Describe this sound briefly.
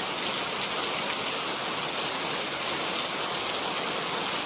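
Steady rain falling on tree foliage: an even, unbroken hiss of many drops with no single patter standing out.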